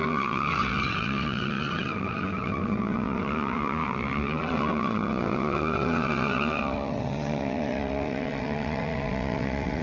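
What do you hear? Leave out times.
Pickup trucks doing burnouts and donuts: tyres screeching as they spin on the pavement, with the engines revving up and down.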